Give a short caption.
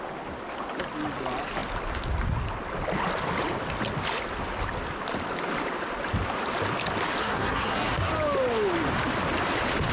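Water sloshing and splashing around a kayak, with wind buffeting the microphone.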